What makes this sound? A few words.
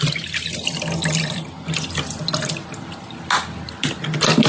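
water tap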